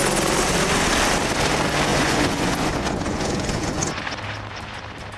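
AH-64 Apache attack helicopters flying overhead: loud rotor and turbine noise. It eases off about three and a half seconds in and fades out at the end.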